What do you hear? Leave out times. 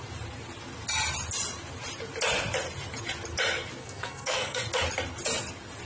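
Steel spatula clinking and scraping against a steel pan of dal as it is stirred.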